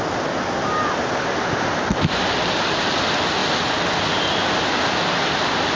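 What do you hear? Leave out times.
Torrential monsoon rain pouring down in a steady rush, with gusting wind.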